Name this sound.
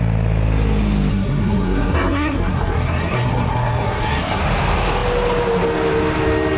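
truck horn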